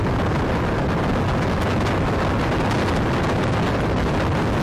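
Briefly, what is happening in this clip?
Heavy wind buffeting the microphone of a camera mounted on a moving electric scooter, loud and steady.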